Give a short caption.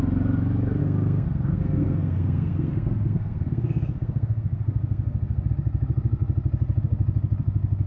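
Yamaha XSR155's single-cylinder engine running under way.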